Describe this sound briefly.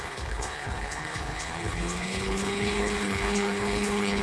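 Small two-stroke model glow engine (an O.S. .32) on a foam-board control-line flying wing running on the ground.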